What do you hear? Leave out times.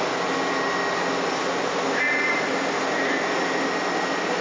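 Bombardier R62A subway train humming steadily while standing at a platform.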